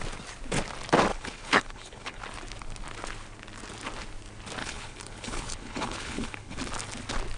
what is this
Soundscapes > Nature
Walking to the meadow at Silver Salmon Creek, Alaska. Some handling noise at beginning and end.
Birdsong, Meadow